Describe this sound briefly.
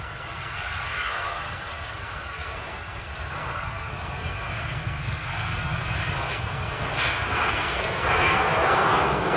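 Jet airliner on a low landing approach, its engine noise growing steadily louder as it draws near, with a high fan whine that slides slowly down in pitch.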